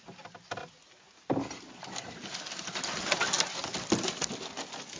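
Leaves and twigs rustling and crackling against the camera as the canoe pushes into the overhanging bankside vegetation. It starts suddenly about one and a half seconds in, with many small snaps and clicks.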